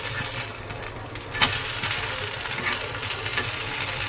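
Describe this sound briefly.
Suji cheela sizzling in oil on a hot nonstick tawa.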